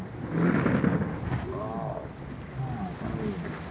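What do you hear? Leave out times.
Rigid inflatable patrol boat at speed in rough water.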